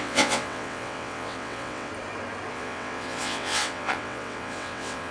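Water simmering in a pot with sheets of fried tofu (aburaage) being blanched to remove their oil: a steady hiss, with a few sharp clicks near the start and a small cluster of pops and clicks about three and a half seconds in.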